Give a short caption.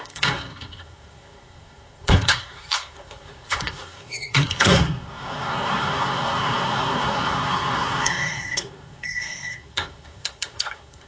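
Mitsubishi microwave oven: a few clicks and knocks as the glass goes onto the turntable, the door shut with a loud thunk.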